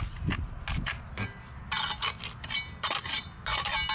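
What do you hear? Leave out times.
A trowel working wet quick-setting concrete patch: a run of irregular short scrapes and clinks as the mix is pressed into a broken concrete step and more is scooped from a bucket.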